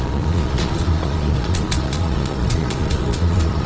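A plastic honey squeeze bottle being handled and squeezed upside down as honey pours out, giving a run of faint, sharp clicks several times a second from about two seconds in. Underneath is a steady low hum from the small kitchen room.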